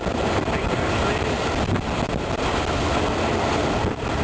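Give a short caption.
Steady din heard inside the cab of a DXC diesel-electric locomotive hauling a loaded coal train: the diesel engine running under load together with the wheels rolling on the rails.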